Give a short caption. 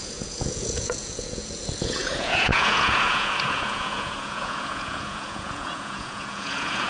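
Underwater sound through a submerged camera: muffled water movement swelling and fading several times.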